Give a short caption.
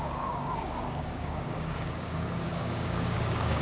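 Outdoor countryside ambience with faint birds chirping.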